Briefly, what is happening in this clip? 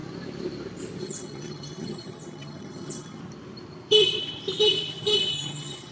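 Monkey cries.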